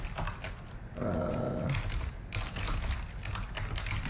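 Typing on a computer keyboard: keys clicking in quick, irregular runs. About a second in, a short wordless vocal sound lasting just under a second sits over the typing.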